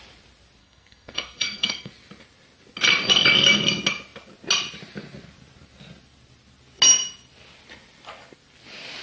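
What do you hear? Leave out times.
Steel parts of a bench vise clinking and rattling as its threaded lead screw is fed into the jaw and the sliding T-handle clanks.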